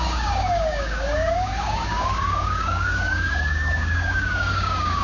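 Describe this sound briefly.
Fire engine siren in a slow wail.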